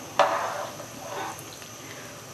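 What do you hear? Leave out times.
A steel ladle stirring a thin curry in a pan.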